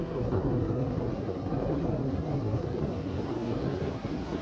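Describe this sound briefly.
Steady wind noise on the microphone and the wash of the sea, with the outboard motor of a small RNLI inflatable lifeboat running at speed through it.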